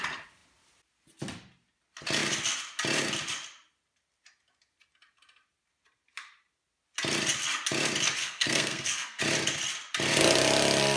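Old McCulloch two-stroke chainsaw being pull-started on full choke: repeated rasping pulls of the recoil starter turning the engine over, a pause, more pulls, then near the end the engine sputters briefly without running.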